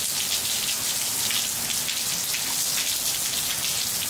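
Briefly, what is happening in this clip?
Steady rain falling on a wet ceramic-tiled patio floor: a dense, even hiss of many small drop impacts on the tiles.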